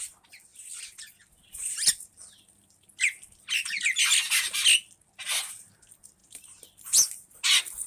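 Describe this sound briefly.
A flock of bank mynas calling while feeding on grain, in short harsh squawks and chattering notes scattered throughout.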